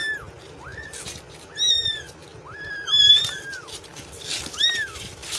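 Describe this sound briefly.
Young kittens mewing repeatedly.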